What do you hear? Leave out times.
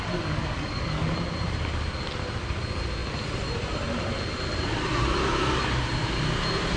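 Street ambience with a motor vehicle passing close by.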